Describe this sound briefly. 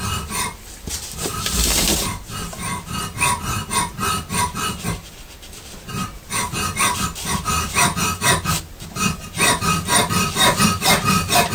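A few faint clicks.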